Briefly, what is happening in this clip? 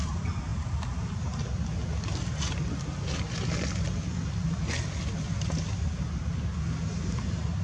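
Steady low outdoor rumble, with scattered short rustles and clicks.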